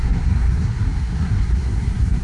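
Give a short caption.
Steady low rumble of outdoor noise, unbroken and with no clear events.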